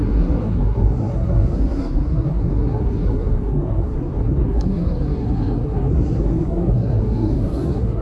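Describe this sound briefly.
Steady road and engine rumble heard inside a moving Honda car's cabin.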